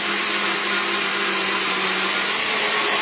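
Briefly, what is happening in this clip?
Bullet-style personal blender running steadily at full speed, emulsifying chickpea water, mustard, vinegar and oil into a thick mayonnaise.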